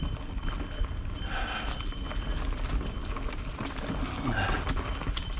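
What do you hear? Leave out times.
Mountain bike clattering and rattling over a rough, rocky trail in irregular knocks, over a steady low rumble of wind on the microphone.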